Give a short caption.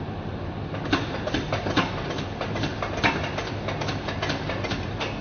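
Scattered light metal clinks and knocks from a Honda S2000 manual gearbox being handled and lined up under the car.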